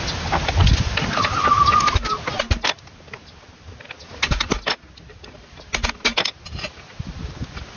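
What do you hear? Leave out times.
Scattered metallic clinks and taps of a steel tool against the Lambretta engine's crankcase and bearing housing as it is dismantled.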